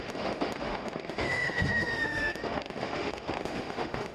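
Fireworks and firecrackers going off in dense, rapid crackling bangs. In the middle, a high whistle drops slightly in pitch over about a second.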